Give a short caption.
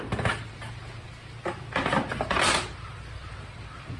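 Irregular clunks, knocks and scrapes of plastic and wood as the apple press is taken apart: the pressing plate and blocks lifted out and the bag of apple pulp shifted in its bucket. A low steady hum runs underneath.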